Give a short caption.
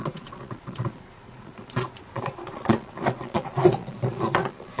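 Irregular light metallic clicks and taps of steel pliers working on a Haller alarm clock's brass movement, as the leaves of a wheel's tension spring are pressed and bent.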